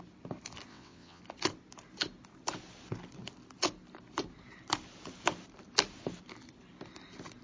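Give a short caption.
Pink glitter slime being kneaded and poked by hand, giving a run of sharp, irregular wet clicks and pops as air pockets in the slime burst.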